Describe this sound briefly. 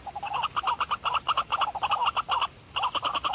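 Pheasant clucking calls repeated rapidly in two long runs.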